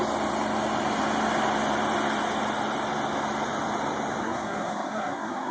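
Outboard motor of a small launch running as it passes and moves off, a steady engine drone that eases down slowly toward the end.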